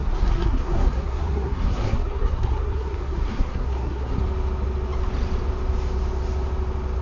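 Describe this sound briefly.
Cab interior of a 1948 GMC Silversides bus under way: its Detroit Diesel 6-71 two-stroke diesel running steadily, with road noise and scattered rattles from the body.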